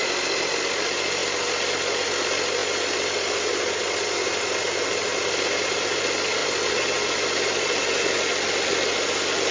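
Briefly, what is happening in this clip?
Homemade belt sander, driven by a mounted Ingco corded electric drill, running steadily with a high motor whine over an even hiss, while a wooden stick is held against the moving sanding belt.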